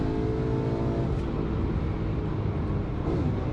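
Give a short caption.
BMW E92 M3's naturally aspirated 4.0-litre V8, heard from inside the cabin while driving, its pitch rising and falling several times as the car accelerates and eases off, over steady road and tyre noise.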